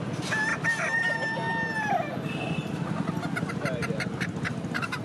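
A rooster crowing once, a long drawn-out call that bends down at the end, over steady background noise. A quick run of short clucks follows in the second half.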